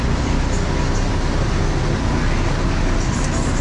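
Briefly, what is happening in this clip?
Steady low drone inside the cab of a Jayco Alante Class A motorhome, its V10 gas engine running at low parking-lot speed as it is maneuvered into a space, with a faint steady tone above the rumble.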